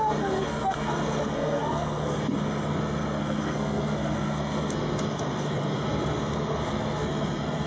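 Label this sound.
tractor engine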